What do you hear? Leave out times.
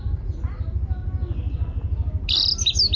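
Orange-headed thrush singing: short bursts of rapid, varied high-pitched phrases.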